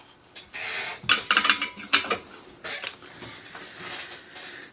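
Small metal tools clinking and scraping on a workbench: a run of irregular light clicks and rattles, busiest in the first half, with scattered taps and rubbing after.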